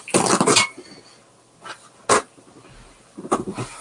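Intermittent handling noises from a small fabric dog hoodie being set out on a tabletop: a short rustling burst near the start, a single sharp knock a little past the middle, and more rustling near the end.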